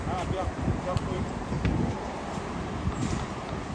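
Low background voices talking over a steady outdoor rumble, with a few light clicks scattered through.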